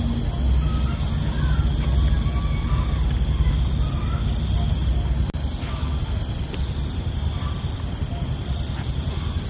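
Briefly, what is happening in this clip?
Steady outdoor insect chorus, a high continuous shrilling, with faint scattered short calls of small animals or birds.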